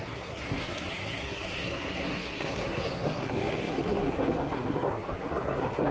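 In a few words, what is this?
motorbike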